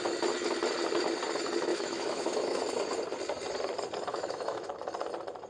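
Wacker Neuson high-frequency external concrete vibrator running loose on a rubber mat: a steady electric motor hum with a fast, loud rattle as the unit shakes. It winds down and fades out near the end.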